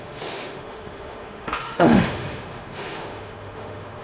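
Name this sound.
breathing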